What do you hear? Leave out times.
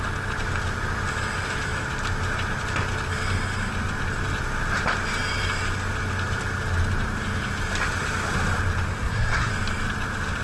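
A steady low engine hum runs throughout.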